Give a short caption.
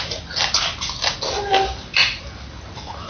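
Close-miked wet chewing, lip smacks and mouth clicks from a mouthful of sambal-coated spring onion greens, with a few short murmurs of the voice in between.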